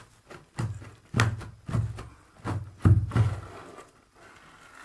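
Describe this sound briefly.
Broken concrete floor slab and rubble being handled, with irregular scraping and knocking of chunks and grit.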